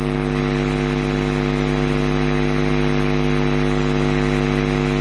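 Steady electrical mains hum with a faint hiss in the audio line, unchanging throughout.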